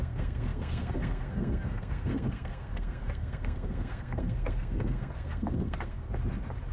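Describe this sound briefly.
Loud, steady low rumble with irregular clicks and knocks throughout.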